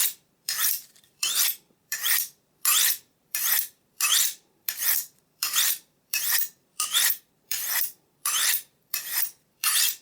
Sound effects > Objects / House appliances
Sharpening a knife with a musat 4
Sharpening a knife with a musat. Recorded in a real kitchen on Tascam Portacapture X8. Please write in the comments where you plan to use this sound. I think this sample deserves five stars in the rating ;-)
restaurant, sharp, sharpening, kitchen, cutting, cooking, ceramics, food, knife, steel, tool, blade, campus, metal, edge, clinking, cut, cook